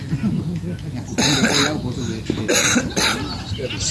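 A person close to the microphone coughing three times, the last two coughs in quick succession, over faint distant voices.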